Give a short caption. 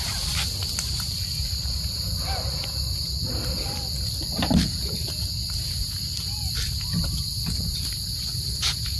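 Steady high-pitched drone of insects, over a low rumble, with two dull thumps.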